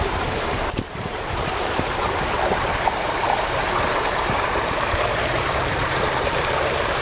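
Water running and splashing steadily over the rocks of a small recirculating garden stream, with a short dip in level about half a second in.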